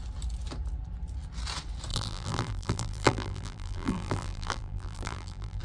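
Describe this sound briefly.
Metal costume jewelry being handled.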